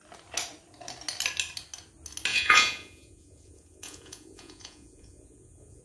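A steel chain clinking and rattling against a steel floor anchor pot as it is worked down into the pot's T-slot: a run of metal clinks in the first half, the loudest about two and a half seconds in.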